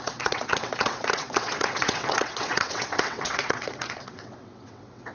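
Audience applauding: a few scattered claps grow into steady applause, which dies away about four seconds in.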